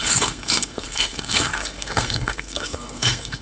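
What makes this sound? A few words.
knife cutting fish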